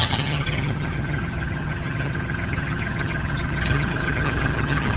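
Tractor engine running steadily close by, a fast even low beat with a thin steady whine over it.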